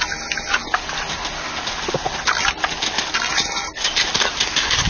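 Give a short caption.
Draft-cross horse cantering on arena sand.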